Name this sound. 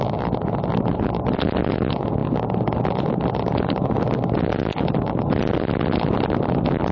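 wind noise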